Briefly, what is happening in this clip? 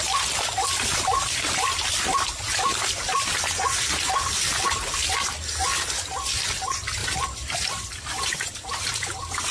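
Footsteps splashing and sloshing through shallow water on a muddy path.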